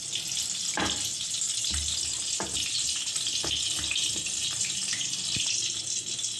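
Hands breaking off and handling stiff dough in a stainless-steel bowl and on a wooden board: a few soft knocks, one a little louder about half a second in, over a steady hiss.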